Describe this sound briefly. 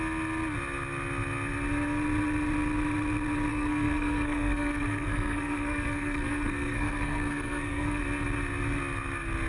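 Kawasaki Ninja 650R's parallel-twin engine running hard at racing speed, heard from the bike itself, with wind buffeting the microphone.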